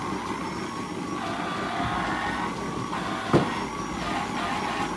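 Steady running noise of milking-parlour machinery while a handheld rotary teat-cleaning brush is in use, with a sharp click about three and a half seconds in.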